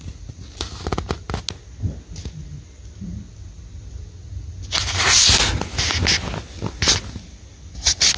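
Handling noise: faint scattered clicks and taps, a brief rustle about four and a half seconds in, and a few sharper clicks near the end.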